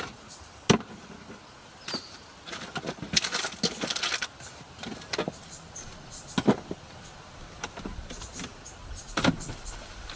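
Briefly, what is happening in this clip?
Camp gear being handled: scattered sharp clicks, knocks and clinks.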